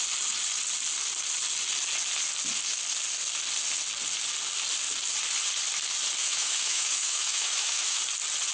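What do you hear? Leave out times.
Cod fillet frying in oil and butter in a pan: a steady sizzle.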